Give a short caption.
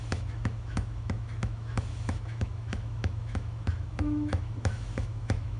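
Tok Sen hammer massage.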